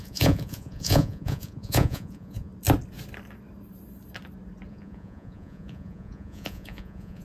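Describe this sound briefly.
Chef's knife dicing an onion on a plastic cutting board.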